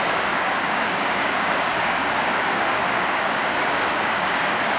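A steady, even rushing noise with no break or change, and a few faint high chirps about half a second in, near the middle and near the end.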